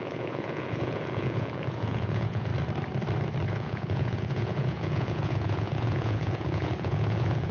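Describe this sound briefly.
Fireworks finale.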